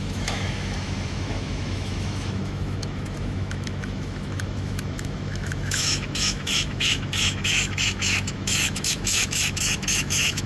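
An aerosol spray can fires a quick run of short hisses through its red extension straw, starting about halfway through. It is soaking a seized gearbox shaft held in a bearing puller. A steady low hum runs underneath.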